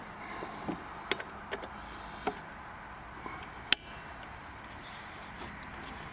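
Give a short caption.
Irregular sharp metal clicks and light scrapes of a thin pick and screwdriver working at a snap ring on a snowmobile starter pinion shaft.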